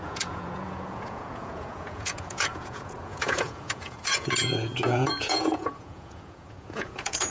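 Metal tools and small parts clinking and clicking in a car's engine bay as the alternator wiring and hardware are handled, with scattered sharp clicks and a denser run of clinks about halfway through that includes a brief metallic ring.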